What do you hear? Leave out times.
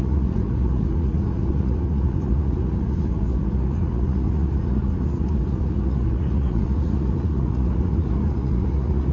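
Boeing 737-8 MAX cabin noise in flight: a steady, loud low rumble of engines and airflow that stays unchanged throughout.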